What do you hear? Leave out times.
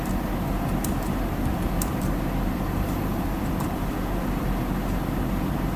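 Steady low rumbling background noise with a constant hum and faint scattered clicks.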